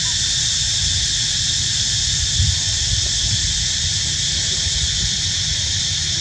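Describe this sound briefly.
Dense, steady high-pitched insect chorus.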